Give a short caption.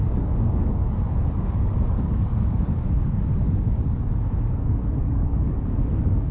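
Steady wind buffeting the microphone of a car-mounted action camera, over the low rumble of the moving car, unchanged throughout.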